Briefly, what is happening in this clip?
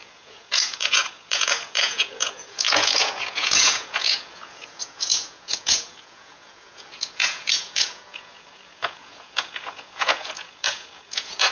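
Irregular small clicks, taps and scrapes of an HP 15 laptop's metal hinges, screws and plastic display casing being handled as the new hinges are fitted.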